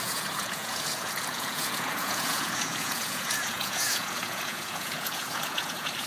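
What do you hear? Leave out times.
Steady splashing and trickling of water in a pond, an even wash of noise without pauses.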